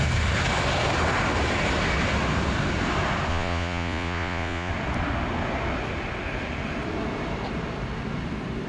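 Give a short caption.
A passenger airliner passing close on the runway, its engines running loud with a steady high whine over a heavy rumble; the noise holds.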